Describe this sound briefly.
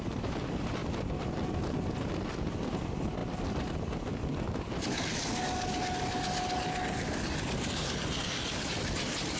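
Passenger train running at speed, heard from a coach doorway: continuous wheel-on-rail clatter and rushing air.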